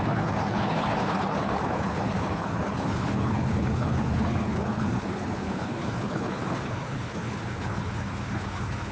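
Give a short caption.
Steady rush of passing motor vehicles.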